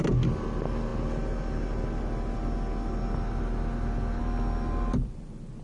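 BMW i4's electric sunroof motor running with a steady hum for about five seconds, then stopping with a click.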